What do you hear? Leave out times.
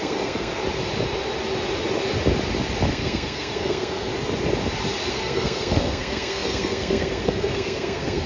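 Airbus A380 jet engines running at low taxi power.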